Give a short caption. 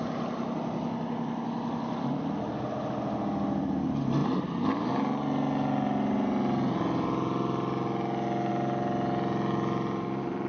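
Boat engine running steadily and loudly.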